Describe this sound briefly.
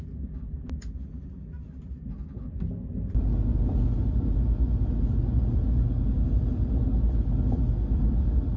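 Steady low rumble of a KTX high-speed train running, heard from inside the carriage.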